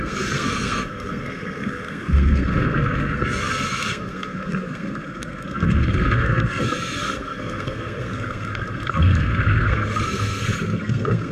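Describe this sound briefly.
Scuba regulator breathing heard underwater.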